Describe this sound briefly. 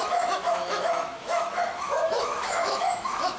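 Dozens of dogs barking and yelping at once, many short calls overlapping without a break.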